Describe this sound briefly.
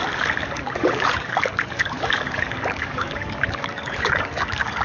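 Shallow seawater sloshing and splashing around legs wading through it, with many small, irregular splashes.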